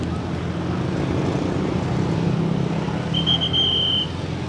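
Motorcycles and cars passing close by with their engines running, a steady low traffic hum. A short high-pitched beep sounds a little over three seconds in.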